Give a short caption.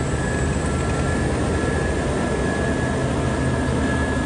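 Claas Lexion 770 combine harvester running at working revs while cutting a standing cereal crop: a loud, steady engine drone with a thin high whine over it.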